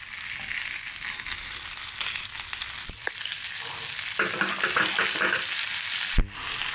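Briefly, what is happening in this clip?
Diced onion and capsicum sizzling in hot oil in a non-stick frying pan while a spatula stirs them.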